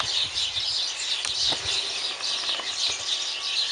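A flock of sparrows chattering in a tree, with many short chirps overlapping into a continuous noisy chorus. A few sharp clicks stand out from it.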